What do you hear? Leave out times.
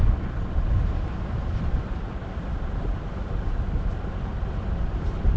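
Toyota Land Cruiser Prado driving along a rough green lane, a low rumble of engine and tyres heard from a roof-mounted camera, with wind buffeting the microphone.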